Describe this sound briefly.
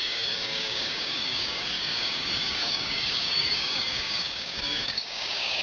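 Corded angle grinder with a cutoff wheel cutting through a piece of steel, a steady high-pitched whine.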